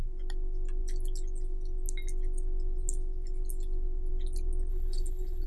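Milk poured from a carton onto chocolate cornflakes in a glass bowl: scattered small ticks and crackles from the wetted flakes. A steady faint tone and a low hum run underneath.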